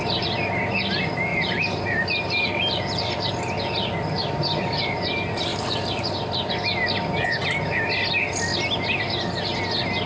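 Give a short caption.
Birds chirping and trilling over steady insect-like buzzing and a constant hum, as one continuous nature ambience.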